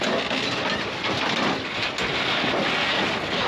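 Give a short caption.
1986 Toyota Land Cruiser 60 Series rolling off a steel car trailer onto gravel.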